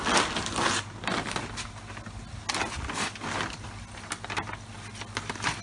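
Irregular crackling and rustling of plastic bags of filter media being handled, over the steady low hum of the running pond filter pumps.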